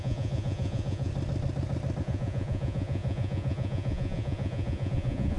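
Agria 8900 articulated tractor's Lombardini diesel engine running steadily with a fast, even chug, a little louder near the end.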